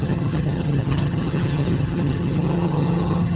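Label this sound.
motorcycle engine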